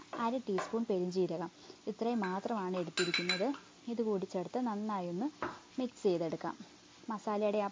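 Vegetables sizzling in a frying pan as they are stirred with a wooden spatula, with a brief clink about three seconds in as spice powder is tipped from a bowl. A woman's voice talks over it and is the loudest sound.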